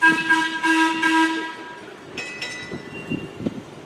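Air horn on a departing electric railway train sounding one steady blast of about a second and a half. Two brief higher squeaks follow about a second later over the low rumble of the moving cars.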